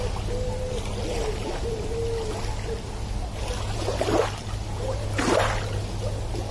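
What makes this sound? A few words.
lake waves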